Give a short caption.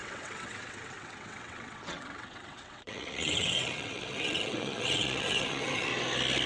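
Massey Ferguson tractor's diesel engine running as it hauls a loaded trailer along a dirt track, growing louder as it draws near.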